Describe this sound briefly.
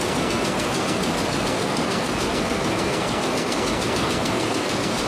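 Three-station high-speed bolt former (cold heading machine) running at about 415 pieces per minute while heading alloy socket cap screws: a loud, steady, rapid mechanical clatter.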